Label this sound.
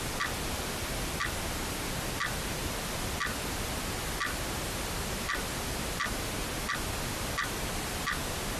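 clock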